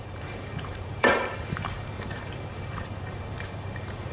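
A single sharp metallic clink of a metal utensil against a stainless steel pot about a second in, with a few faint ticks of slow stirring in a thick stew otherwise.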